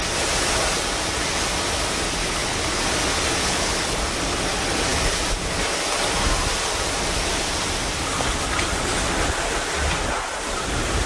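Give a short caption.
Hurricane wind buffeting the microphone with a low rumble.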